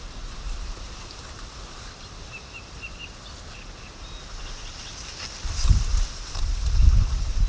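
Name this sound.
ambience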